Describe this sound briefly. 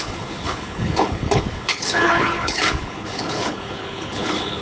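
Metal spatula scraping and clinking against an aluminium wok while stirring shallots and garlic frying in oil, over a steady sizzle.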